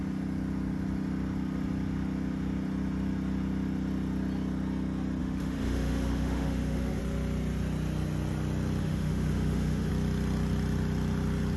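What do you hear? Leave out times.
Engine-driven pressure washer running steadily.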